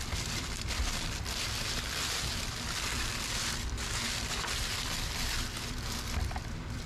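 Thin plastic bag crinkling and rustling as it is pulled off a small handheld air blower, with a few small clicks and a soft knock near the end.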